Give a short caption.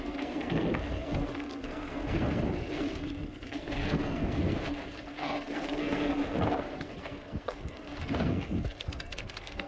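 Mountain bike rolling down a dirt trail.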